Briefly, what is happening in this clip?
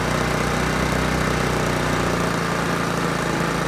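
Small single-cylinder scooter engine of a TVS Jupiter idling steadily, running only on the petrol left in the carburettor with its fuel pipe disconnected.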